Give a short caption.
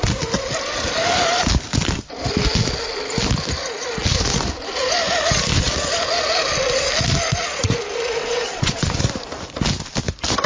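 Traxxas TRX-4 Sport RC crawler's electric motor and gear train whining, the pitch wavering up and down as the truck climbs, with its tyres crunching and cracking on crusted snow and ice.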